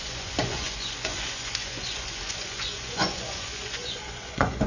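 A potato-and-egg Spanish tortilla sizzling in a frying pan while a wooden spatula scrapes and pats it back into shape, with scattered clicks. A few knocks near the end as a glass lid is brought over the pan.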